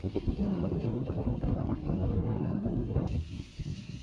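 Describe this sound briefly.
A loud, low, fluttering rumble of wind buffeting the microphone.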